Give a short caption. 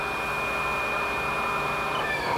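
Haas ST-30 CNC lathe spindle and 12-inch chuck running at about 1,500 RPM in the high gear range with a steady whine.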